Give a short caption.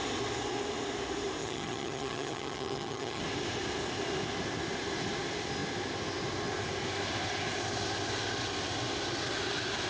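The four Rolls-Royce Trent 500 turbofan engines of an Airbus A340-600 running at takeoff thrust, a steady jet roar through the takeoff run and liftoff.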